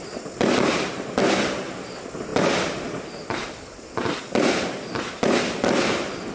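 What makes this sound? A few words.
firework battery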